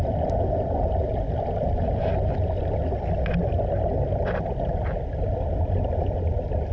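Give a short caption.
Steady, muffled underwater rush and gurgle of air bubbling out of surface-supplied diving helmets, heard through a waterproof camera housing, with a few faint clicks.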